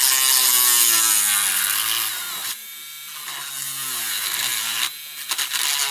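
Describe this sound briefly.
Pen-style mini rotary tool running with a larger bit grinding into a plastic model part: a buzzing motor whine under a hiss of cutting, its pitch sagging as the bit bites. There are two loud stretches of cutting.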